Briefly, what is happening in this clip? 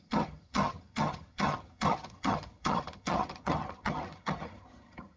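Hammer driving nails into wooden roof boards.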